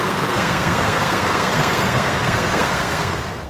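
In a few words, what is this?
stream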